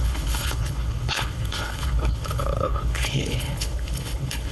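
Paper envelopes being handled and shuffled on a craft mat, with soft rustles and clicks and one sharp click about one and a half seconds in.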